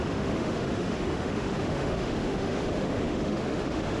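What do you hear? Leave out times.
Steady rush of the Yoshino River's main-stream current flowing past, an even noise at a constant level.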